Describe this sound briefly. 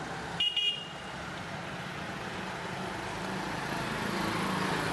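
Steady road-traffic noise.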